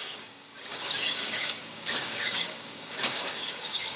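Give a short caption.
Komatsu PC200 hydraulic excavator's diesel engine running as the machine tracks and swings its boom.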